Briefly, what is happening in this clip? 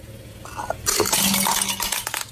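A car tire rolling slowly over objects and crushing them in a run of separate clips. First a plastic drink bottle crackles and pops under the tread.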